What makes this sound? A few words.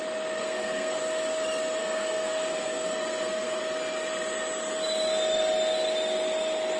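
electric motor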